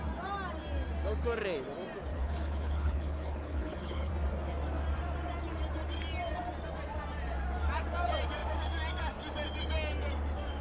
via Labicana
Rome Riot
The explosions are provoked by demostrants' homemade bombs
Rome, Italy